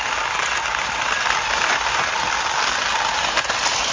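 Yi Gong YG258-E toy-grade RC dump truck driving slowly on asphalt: its small electric motor gives a steady thin whine over an even, rough hiss.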